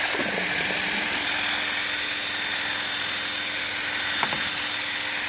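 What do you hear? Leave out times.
Electric drill spinning a long-shafted wire paddle mixer in a drum of water.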